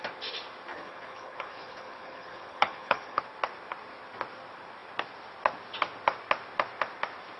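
Chalk on a blackboard while writing: a faint, irregular run of short, sharp taps and clicks, a few per second, starting about two and a half seconds in.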